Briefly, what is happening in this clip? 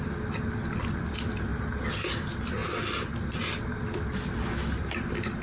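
Close-up chewing of a mouthful of curry rice.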